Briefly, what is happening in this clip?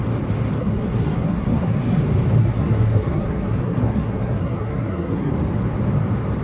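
Steady low rumble of a car being driven, engine and tyre noise on the road heard from inside the cabin.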